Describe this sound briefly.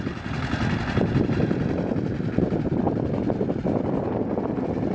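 Changhai two-wheel power tiller's single-cylinder diesel engine running steadily under load as its cage wheels work through a flooded paddy.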